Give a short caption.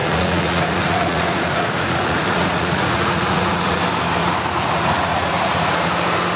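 Heavy construction-vehicle diesel engine running steadily.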